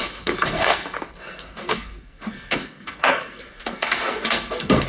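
Wiring harness being handled and laid out in a car: irregular rustles and light clicks, with a sharper knock about three seconds in.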